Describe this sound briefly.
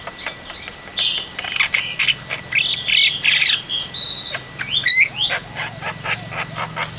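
Javan myna (jalak kebo) calling: a busy, near-continuous run of rapid chirps, short whistles and harsher squawks.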